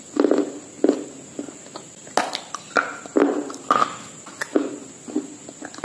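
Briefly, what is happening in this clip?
Close-miked crunchy biting and chewing of a hard, brittle food block.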